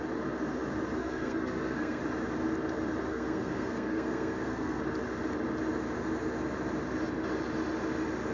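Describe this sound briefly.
An airbrush spraying paint, its air hiss starting and stopping in short spells, over the steady drone of a motor that runs the whole time.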